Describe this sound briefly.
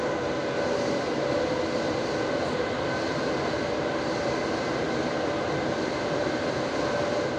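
Soviet-built 81-71 metro train heard from inside the car.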